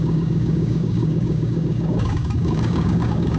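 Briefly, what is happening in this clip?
Toyota 1UZ-FE V8 engine running steadily.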